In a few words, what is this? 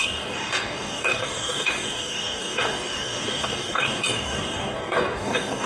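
metal parts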